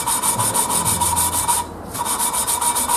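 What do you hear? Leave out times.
Triumph Spitfire four-cylinder cast-iron head: a valve being hand-lapped into its seat with fine grinding paste, the suction-cup stick spun back and forth between the palms.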